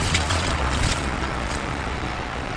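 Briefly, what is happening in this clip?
Pond water sloshing and splashing around a person wading in the shallows and scooping sediment, with a low rumble of wind on the microphone.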